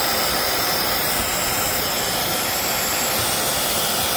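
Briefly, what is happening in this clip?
Vacuum cleaner running steadily with a constant whine, its hose sucking leaves and gunk out of a car's rain well.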